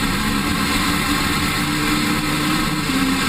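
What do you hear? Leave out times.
A rally car's engine is heard on board at speed, holding a steady high note.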